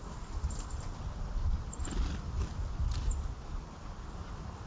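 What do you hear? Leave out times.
Small songbird calls.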